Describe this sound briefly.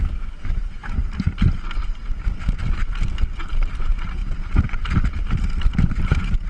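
Mountain bike rolling fast over a rocky dirt trail: a constant low rumble with many irregular knocks and rattles as the tyres and frame hit stones, picked up by the rider's camera microphone.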